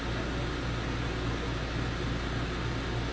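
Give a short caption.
12-volt van air conditioner running in eco mode at 26°C: a steady low hum of the compressor and fan with an even airy hiss.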